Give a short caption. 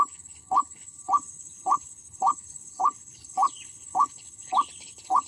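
White-breasted waterhen calling.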